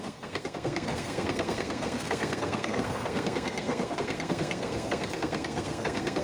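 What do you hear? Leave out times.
Passenger train coaches passing close at speed, their wheels clattering rhythmically over the rail joints.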